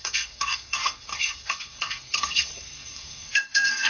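Spatula scraping and stirring fried meat around a paella pan in quick strokes, several a second, over a steady frying sizzle, as the just-added sweet paprika and saffron are worked in. A louder scrape with a brief metallic ring near the end.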